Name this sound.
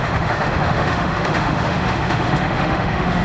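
boat engine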